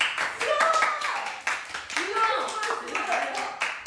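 Two people clapping their hands in fast, repeated claps, with voices over the clapping.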